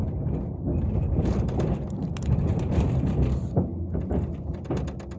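Tram running along the rails, a steady low rumble of wheels on track heard from inside the cab, with scattered clicks and a rapid run of sharp clicks near the end as it gets quieter.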